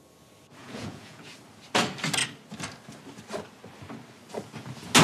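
A door being handled indoors: a string of short knocks and clatters, with the loudest thud just before the end.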